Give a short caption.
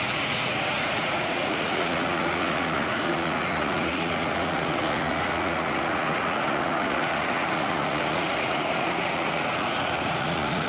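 Fixed-wing airplane engines running steadily and loud.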